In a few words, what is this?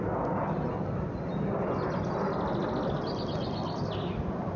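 outdoor ambience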